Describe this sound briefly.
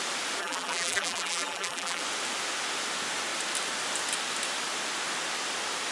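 Steady, even rushing hiss.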